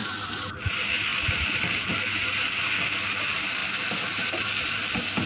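Chopped onions and tomatoes sizzling gently in oil in a nonstick wok, with a silicone spatula making soft scrapes and taps against the pan as they are stirred. The sizzle drops out briefly just under a second in.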